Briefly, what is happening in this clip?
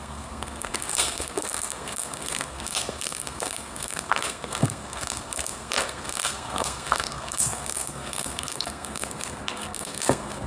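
Blue crunchy slime being squeezed and kneaded by hand, crackling and popping.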